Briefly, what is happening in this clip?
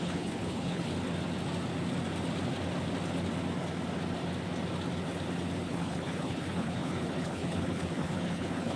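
Yanmar 850 combine harvester running steadily while cutting rice, heard from the operator's seat. A constant diesel engine drone sits under the continuous rush of the cutting and threshing machinery.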